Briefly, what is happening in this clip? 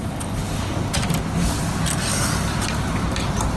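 Plastic Strandbeest kit leg pieces being handled, pressed and twisted together: irregular light clicks and rattles of hard plastic parts, over a faint steady low hum.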